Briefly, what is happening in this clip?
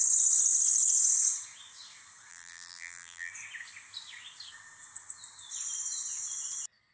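Many small birds chirping and twittering in the trees, with stretches of dense, high-pitched trilling.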